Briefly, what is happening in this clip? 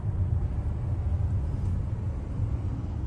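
Road noise inside a moving car's cabin: a steady low rumble of tyres and engine.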